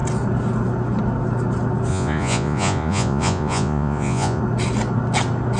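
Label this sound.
scraping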